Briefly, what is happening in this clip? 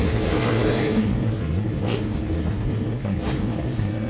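Triumph Street Triple RS three-cylinder engine running steadily.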